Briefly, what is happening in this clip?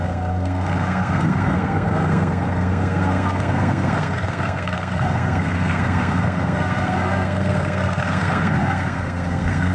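Wheeled forestry mulcher's diesel engine running steadily while its front drum mulcher head grinds brush, with scattered crackles of wood. It grows louder as the machine comes closer.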